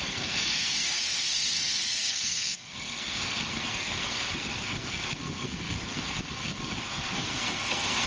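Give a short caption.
Narrow-gauge steam locomotive standing and hissing steam.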